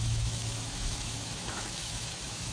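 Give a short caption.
Beef burger patties sizzling on a Blackstone flat-top griddle: a steady frying hiss, with a low steady hum underneath.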